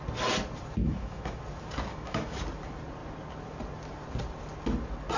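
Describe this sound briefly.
Gloved hands handling sealed, plastic-wrapped cardboard trading-card boxes: scattered rubbing and rustling scrapes.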